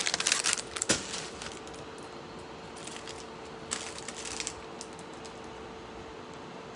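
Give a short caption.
A clear plastic jewelry bag crinkling as metal costume jewelry (necklace, bracelet, ring) is worked into it, with small metallic clinks.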